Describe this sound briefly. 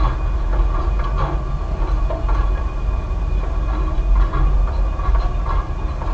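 Narrow-gauge passenger coaches rolling past, a low rumble with scattered clicks of wheels on the rails.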